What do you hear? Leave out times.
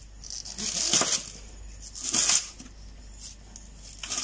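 Chef's knife slicing through a raw onion on a wooden cutting board.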